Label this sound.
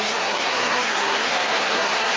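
surf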